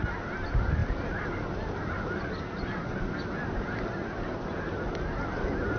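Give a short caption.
A large flock of geese honking, many calls overlapping into a continuous chatter.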